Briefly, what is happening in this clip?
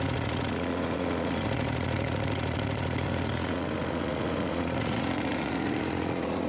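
Kubota KX41-3V mini excavator's diesel engine running under hydraulic load while it digs, its note stepping up and down as the arm and bucket move. A few sharp knocks are heard from the bucket and boom at work.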